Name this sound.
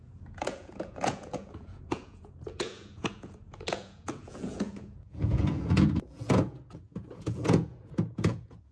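tap water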